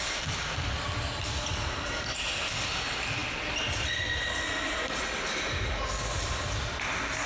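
Basketball dribbled on a hardwood court, in several runs of quick bounces.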